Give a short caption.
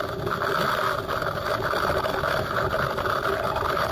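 Motorcycle engine running steadily under way, with frequent short rattles and knocks mixed in.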